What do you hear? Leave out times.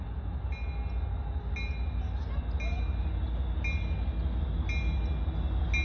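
Trinity Railway Express commuter train's diesel locomotive approaching, its low rumble growing steadily louder.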